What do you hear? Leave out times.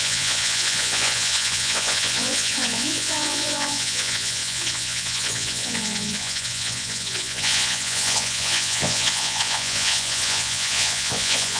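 Frozen edamame pods sizzling in hot grapeseed oil in a wok, with the ice on the pods spitting in the oil.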